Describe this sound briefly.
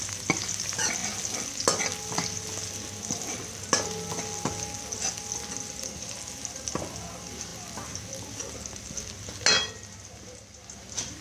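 Minced garlic sizzling in hot oil in a wok.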